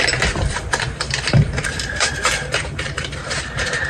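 Light, irregular plastic clicks and taps from handling a lip liner and its packaging, with a few sharper clicks and one soft low knock.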